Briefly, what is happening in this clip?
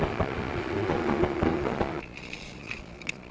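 Loud, steady rumbling noise full of rapid clattering clicks.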